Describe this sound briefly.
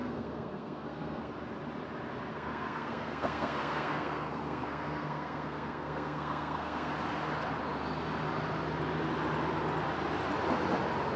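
City street traffic: road vehicles running and passing.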